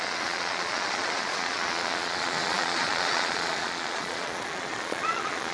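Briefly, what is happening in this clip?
Surf washing on a sandy beach.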